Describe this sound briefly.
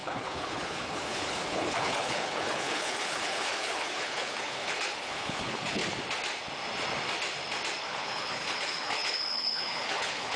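EF66 electric locomotive and its freight train of container wagons passing close by.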